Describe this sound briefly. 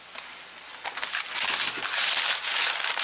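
Thin Bible pages being turned and rustled close to a microphone.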